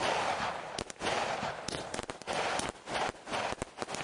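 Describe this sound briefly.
Fireworks display.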